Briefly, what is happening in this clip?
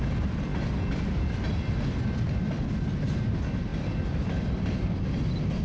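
Freight train of open hopper cars rolling steadily past: a continuous rumble and clickety-clack of steel wheels over the rail.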